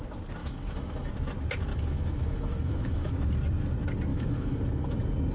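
Car cabin noise while driving: low engine and road rumble that grows steadily louder, with one brief click about one and a half seconds in.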